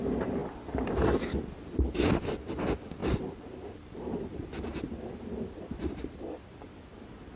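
A steel roller drive chain being handled on a wooden board: links scraping and clinking, with a cluster of sharp metallic clicks about one and a half to three seconds in, then a few fainter clicks.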